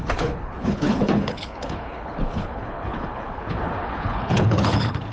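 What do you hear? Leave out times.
A series of sharp knocks and clatters.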